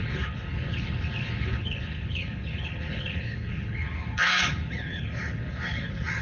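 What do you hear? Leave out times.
Domestic geese honking.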